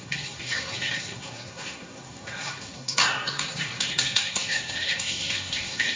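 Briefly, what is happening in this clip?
Hot oil sizzling steadily in a wok as fried seasonings are scooped out.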